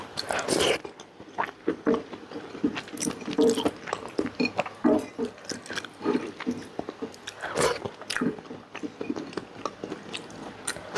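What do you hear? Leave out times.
Close-up sounds of a person eating fried chicken and rice by hand: irregular chewing and biting, one short sound after another.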